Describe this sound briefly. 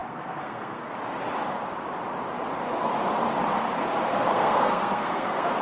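Type IV MAX light rail train moving along the station platform.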